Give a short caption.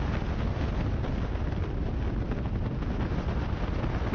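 Wind buffeting the microphone of an action camera mounted on the outside of a moving car: a steady, loud rush of noise, heaviest in the low end, with the car's running noise beneath it.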